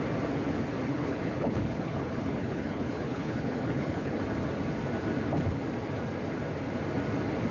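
Steady road noise inside a moving minivan at highway speed, the rumble of tyres and engine, with a brief thump about one and a half seconds in and another about five and a half seconds in.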